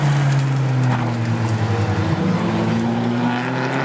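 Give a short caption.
Racing touring-car engines, Seat Leóns among them, accelerating and braking through corners: a loud engine note that rises and falls with gear changes, changing abruptly a few times as one car gives way to another.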